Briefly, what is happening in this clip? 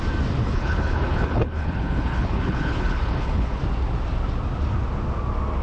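Kyburz eRod electric roadster driving: its electric motor whines.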